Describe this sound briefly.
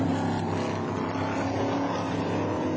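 Winged sprint-type race car engines running hard around the circuit, their pitch rising and falling as they accelerate and lift off.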